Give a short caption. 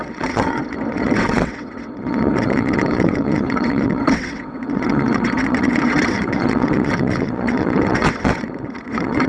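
Steady wind and rolling noise from a camera on a moving bicycle.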